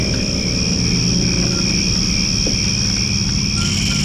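Steady chorus of night insects chirring in a continuous high band, over a low steady rumble.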